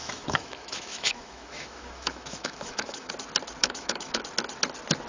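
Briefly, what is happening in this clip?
Antique Willcox & Gibbs chain-stitch sewing machine running, stitching through cloth with a fast, even clicking from its needle mechanism.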